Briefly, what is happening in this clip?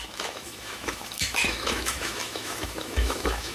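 Close-miked eating of fufu and ogbono soup by hand: wet mouth clicks, lip smacks and chewing.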